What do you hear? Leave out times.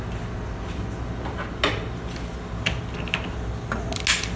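Spark igniter clicking to light a gas stove burner: a few faint clicks.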